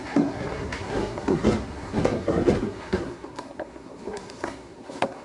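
Footsteps thudding on wooden stairs, a run of irregular thumps, then a single sharp click near the end.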